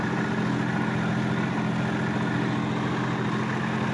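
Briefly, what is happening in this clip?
Sonalika DI-50 RX Supreme tractor's diesel engine running steadily while the tractor drives through a muddy field.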